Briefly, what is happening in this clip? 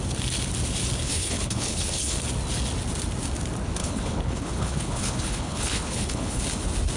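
Footsteps through twigs and leaf litter on a woodland floor: an irregular run of small crackles and rustles.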